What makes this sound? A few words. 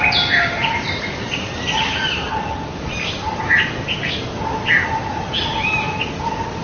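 birds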